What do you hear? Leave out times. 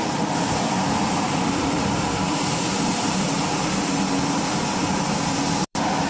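Long steel ladle knocking and scraping against an iron kadhai while chopped green chillies, onions and potatoes fry in hot oil, over a steady hiss of frying.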